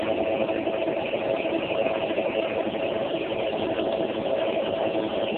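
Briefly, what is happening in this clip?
Nebulizer's small air compressor running with a steady hum and hiss as it drives medicine mist through the tubing to the mouthpiece.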